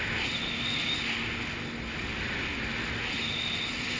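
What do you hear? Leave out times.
Jet ski engine and jet pump running at a steady cruising speed, a constant drone holding one pitch, mixed with rushing wind and water noise.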